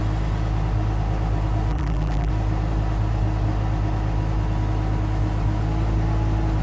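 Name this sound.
engine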